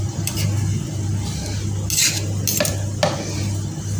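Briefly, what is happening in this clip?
Metal spoon clinking and scraping against a glass blender jug and jar as peanut butter is spooned in: a few scattered taps and short scrapes.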